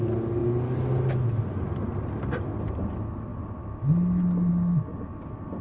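Car driving along a road, with steady engine and road noise. About three and a half seconds in, a loud, steady low tone sounds for about a second and cuts off.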